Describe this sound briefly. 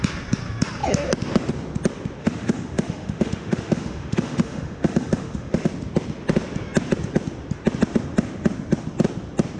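Fireworks display.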